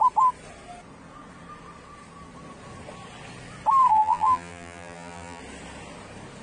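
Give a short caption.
Zebra dove (perkutut) singing.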